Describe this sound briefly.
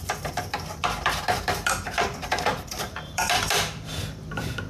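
Irregular clicks, clinks and rattles of metal and plastic as the parts of an opened Luminous inverter are handled: its sheet-metal casing, internal parts and blue plastic front cover.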